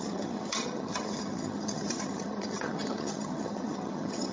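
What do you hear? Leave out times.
Small handling sounds from the plastic film sleeve over the fork tube's end and the parts around it: light rustling and a few small clicks.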